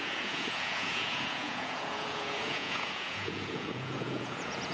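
Jet engines of a Citilink Airbus A320 airliner running steadily as it rolls along the runway, a loud, even jet rush.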